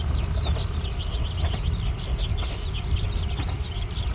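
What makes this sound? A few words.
birds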